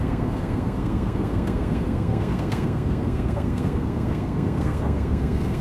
新港漁港, Chenggong Township - The quayside
The quayside, Very hot weather
Zoom H2n MS+ XY
Taitung County, Taiwan